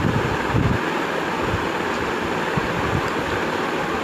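Steady rushing hiss of kitchen background noise, with a couple of soft low thumps in the first second.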